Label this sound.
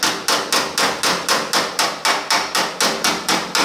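hammer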